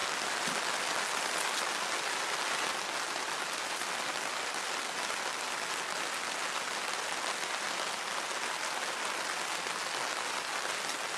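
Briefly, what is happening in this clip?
Heavy rain falling on a tarp overhead.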